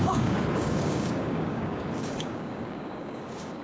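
Rocket-engine roar of a Mars descent stage, a rumbling noise that fades away steadily as the sky crane flies off. A brief exclamation of "Oh" comes just after the start.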